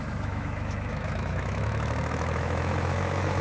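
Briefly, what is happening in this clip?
Sonalika Sikandar DI RX 50 52 hp tractor's diesel engine working under load as it drags a loaded trailer through soft mud where it is stuck.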